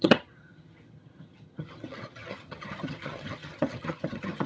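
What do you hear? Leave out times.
Thick liquid laundry soap pouring in a thin stream from an upturned plastic bottle into a plastic basin of foamy soapy water, stirred with a wooden spoon.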